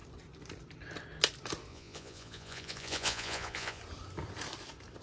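Packing tape being peeled and torn off a cardboard shipping box, with irregular crinkling and a few sharp snaps.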